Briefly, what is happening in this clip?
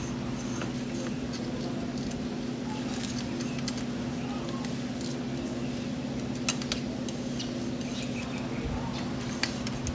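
Scattered light clicks and ticks of small metal parts and tools being handled while a bicycle's mechanical disc brake cable is fitted.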